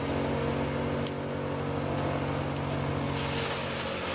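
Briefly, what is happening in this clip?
Large mobile wood chipper running steadily under load, its engine a constant hum while the grapple feeds brush, with an occasional sharp crack.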